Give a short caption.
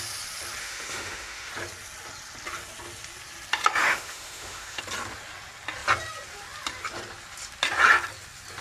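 Raw chicken pieces sizzling in hot oil and masala in a clay pot as a metal spoon stirs them: a steady frying hiss, with the spoon scraping and knocking against the pot now and then, the knocks loudest in the later part.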